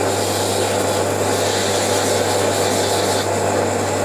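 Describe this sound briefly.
Drill press spinning a copper tube while it is sanded with abrasive paper held by hand: a steady motor hum under a rasping scrape.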